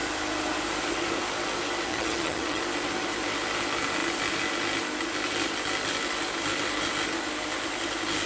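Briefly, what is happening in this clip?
Electric jigsaw mounted upside down under a bench table, running steadily as its blade saws through a thin wooden strip: a constant motor whine with the rasp of the blade.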